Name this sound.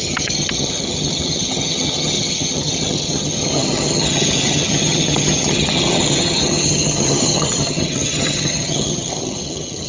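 blowtorch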